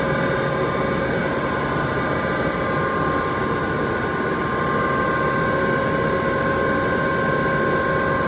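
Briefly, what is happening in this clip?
Running HDPE pipe extrusion line machinery: a steady, loud mechanical din with a constant whine of several tones over an even hum, unchanging throughout.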